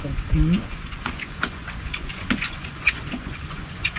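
An insect chirping in steady high pulses, about five a second, with a short break near the end, over scattered clicks of metal spoons against plastic plates.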